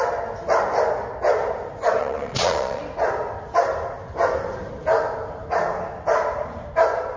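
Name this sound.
dog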